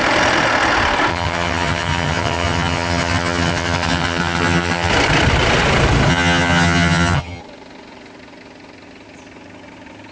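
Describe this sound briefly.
A vehicle engine idling close by, with a rough, gusty low rumble on the microphone.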